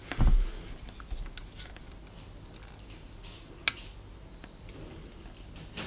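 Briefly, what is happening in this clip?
Light clicks and taps of multimeter test probes being handled and set against a laptop motherboard's soldered coin-cell BIOS battery.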